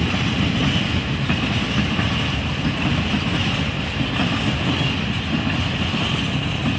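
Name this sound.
freight train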